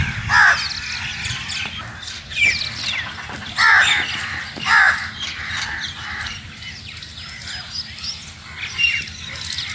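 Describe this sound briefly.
Crows cawing over and over.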